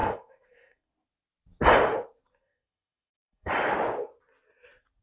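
A man breathing out hard in loud, breathy huffs, one for each dumbbell squat: three of them, about two seconds apart.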